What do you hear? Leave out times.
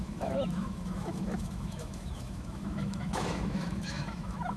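Free-ranging chickens and roosters calling and clucking in short, faint notes.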